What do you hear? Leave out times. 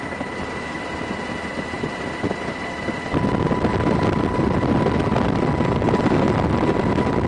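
Steady engine and rotor noise of the helicopter carrying the camera: a dense rushing noise with constant high whine tones on top.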